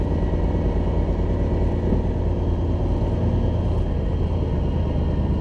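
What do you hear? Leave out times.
Peterbilt 379 semi truck's diesel engine running as the truck rolls slowly, a steady low drone.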